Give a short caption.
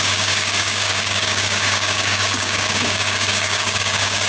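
Chopped bottle gourd leaves (lau shak) sizzling steadily in hot mustard oil in a metal kadai as a flat spatula stirs and tosses them, with a few light clicks of the spatula against the pan. A steady low hum runs underneath.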